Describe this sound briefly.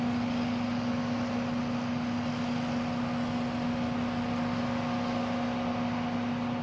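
John Deere 7950 self-propelled forage harvester running steadily at working speed, a constant drone with a high hum.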